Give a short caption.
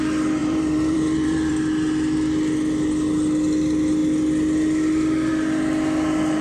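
Forage harvester chopping maize with a tractor and trailer running alongside: a loud, steady engine drone with a constant hum.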